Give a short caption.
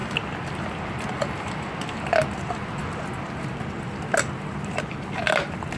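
A young Blue Bay Shepherd crunching the bones of a raw rabbit rib cage.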